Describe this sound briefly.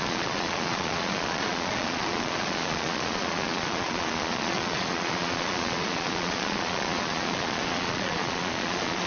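Whitewater rapids rushing steadily over and around boulders: an even, unbroken noise of churning water.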